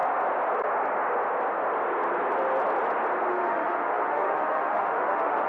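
An audience applauding steadily, an even clatter of many hands with no breaks.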